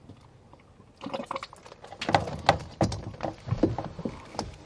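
Irregular clicking, crackling and rustling of hands handling hose and fittings while a siphon is set up to feed water into the diesel's raw-water intake. It starts after about a second of quiet.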